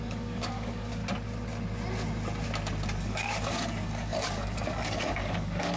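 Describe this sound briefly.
Hidromek backhoe loader's diesel engine running steadily as its backhoe bucket digs a trench in dry soil.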